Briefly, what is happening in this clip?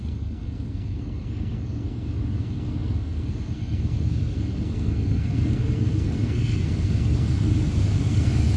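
Norfolk Southern freight train's diesel locomotives approaching.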